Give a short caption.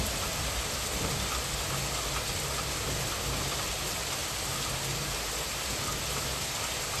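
Moderate rain falling steadily, recorded on a mobile phone.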